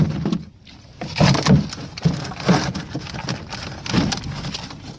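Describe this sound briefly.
Horses eating hay up close: a steady run of crisp crunching and rustling as they chew and nose through the hay.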